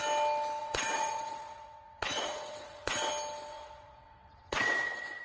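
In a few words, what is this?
gunshot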